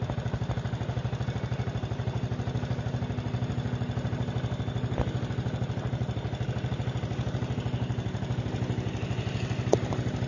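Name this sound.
combine harvester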